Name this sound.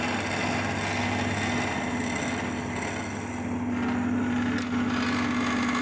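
power tool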